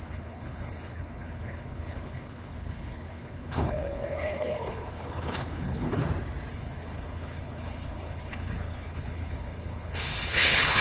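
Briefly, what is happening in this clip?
R46 subway train standing at the platform with a steady low hum.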